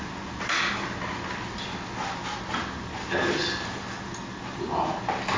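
A sharp knock about half a second in, the loudest sound, then scattered small clatters and clicks of objects being handled and set down in a meeting room.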